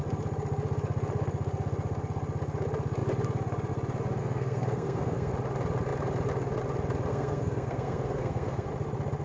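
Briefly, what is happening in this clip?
Motorbike engine running steadily as the bike is ridden along a track.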